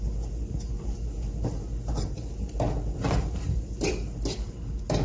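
Metal utensil scraping and clinking against a metal cooking pot as corned beef is broken up and stirred into cabbage: irregular scrapes and taps, with several sharper knocks in the second half.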